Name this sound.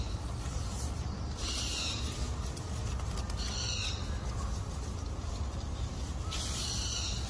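animal call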